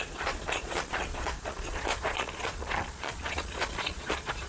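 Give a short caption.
Close-up eating sounds: crisp chewing and crunching of kimchi, rice and ramen, with many small wet clicks from the mouth.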